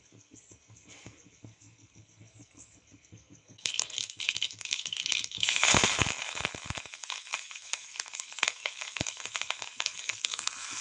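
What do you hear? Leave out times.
Tempering for rava kichadi: mustard seeds and curry leaves sizzling and crackling in hot oil in a pan.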